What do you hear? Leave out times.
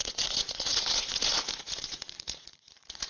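Foil wrapper of a 2022 Chronicles baseball card pack being torn open and crinkled by hand.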